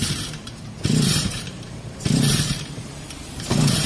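Tanika brush cutter engine running at idle and revved in four short throttle bursts, about a second apart. It is running on carburettor cleaner sprayed into the intake; the engine will only run briefly this way, a sign the carburettor needs opening and cleaning.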